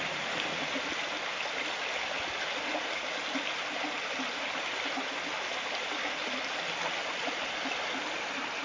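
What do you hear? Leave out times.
River water running steadily over stones.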